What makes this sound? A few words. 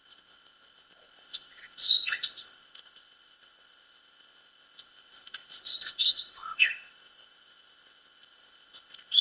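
bird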